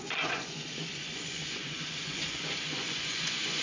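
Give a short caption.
Cubes of pork neck dropped into a cast-iron skillet of hot lard and stirred with a wooden spatula: light sizzling with a few knocks.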